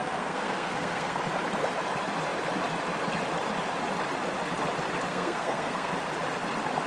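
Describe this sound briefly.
Creek water rushing and splashing over a low cascade of rocks, a steady, unbroken rush.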